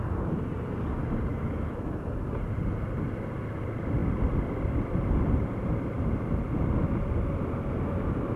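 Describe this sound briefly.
A motorcycle running on the move, with wind buffeting the microphone and road noise as one steady low rush.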